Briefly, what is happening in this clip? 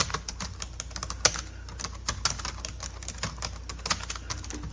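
Typing on a computer keyboard: a continuous, irregular run of keystroke clicks, some struck harder than others.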